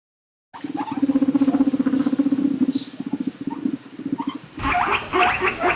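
Guinea pig calling: a low, rapidly pulsing rumble for about four seconds, then near the end a quick run of short high squeaks.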